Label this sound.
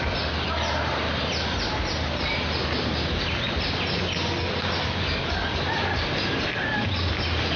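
birds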